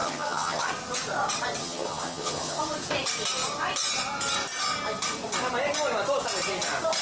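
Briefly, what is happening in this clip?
Metal spatulas scraping and clicking on a hot teppan griddle, many sharp strokes in irregular succession, over a steady sizzle of frying food.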